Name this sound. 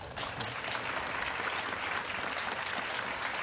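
applause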